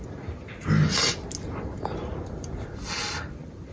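A short, close-up grunt or huff about a second in, and a brief breathy hiss a little after three seconds.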